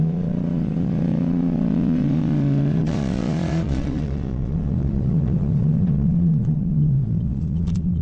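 Cammed V8 of a Chevrolet Camaro SS heard from inside the cabin under acceleration: the revs climb for about three and a half seconds, then drop with a brief rushing noise at an upshift, and the engine runs on steadily at lower revs.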